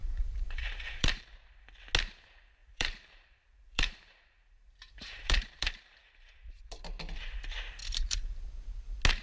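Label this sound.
pistol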